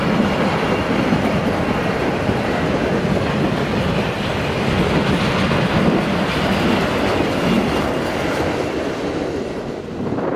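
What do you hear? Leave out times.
A train running past on the track, a steady loud rumble of wheels on rail with some clickety-clack over the joints.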